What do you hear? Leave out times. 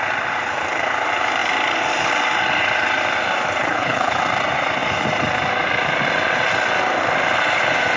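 Eurocopter EC135 rescue helicopter's rotors and turbines running as it lifts off and climbs, a steady high whine over the rotor noise.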